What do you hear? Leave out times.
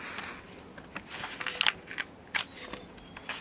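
Pages of a picture book being turned and handled: a run of irregular papery rustles and sharp flicks.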